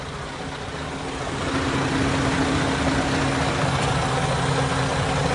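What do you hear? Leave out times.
An MAN TGA 26.480 tractor unit's six-cylinder diesel engine idling steadily.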